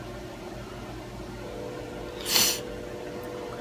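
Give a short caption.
Steady low room hum.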